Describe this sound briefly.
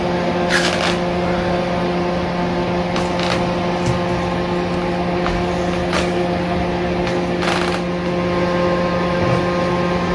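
A steady low electrical hum, with a few faint rustles and light taps as grated cheese and fried potato slices are laid into a baking tray of eggplant lasagna.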